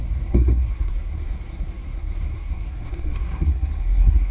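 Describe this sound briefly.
Low, uneven rumble of a Jeep crawling slowly over slickrock, picked up by a camera mounted on the vehicle.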